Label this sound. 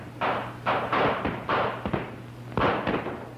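bangs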